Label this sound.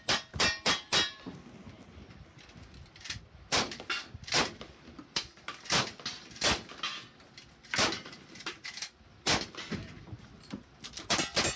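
gunfire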